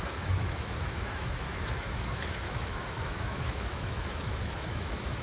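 Small fire of dry leaves and twigs crackling, with a few scattered pops over a steady low noise.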